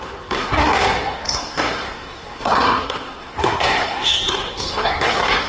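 Squash rally: the ball being struck by rackets and smacking off the front and side walls in a string of sharp hits, irregularly spaced, the loudest about half a second in and about two and a half seconds in, with reverberation from the hall.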